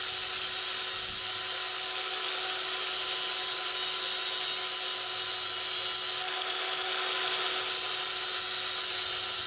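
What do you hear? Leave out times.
Angle grinder with a flap disc running steadily, grinding metal on a gearbox part to thin it down.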